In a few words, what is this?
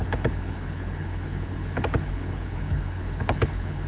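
computer mouse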